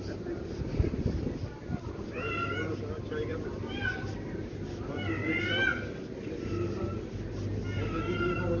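A cat meowing four times, each a short wavering call a second or more apart, over a steady low background hum.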